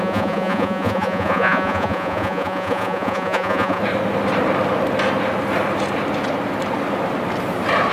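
Steady drone of a passing tug-barge's diesel machinery, a low hum with a few held tones, with a few faint short sounds on top.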